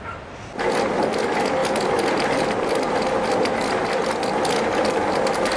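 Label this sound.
machinery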